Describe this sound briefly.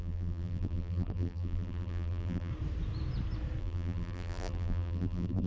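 Wind buffeting the camera microphone during a mountain-bike ride, a loud, uneven low rumble.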